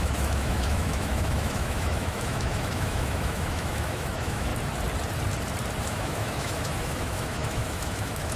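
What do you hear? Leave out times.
Steady rain falling, with individual drops ticking on a surface.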